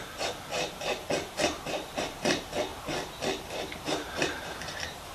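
A screwdriver grinding in a rusted, stuck screw on an old spirit level. It makes short scraping creaks at about three strokes a second as the blade is worked back and forth. The strokes stop just before the end.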